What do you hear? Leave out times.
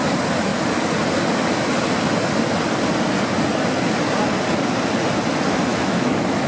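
A large waterfall on the Merced River and the whitewater cascade below it: a steady, even rushing of falling water that does not let up.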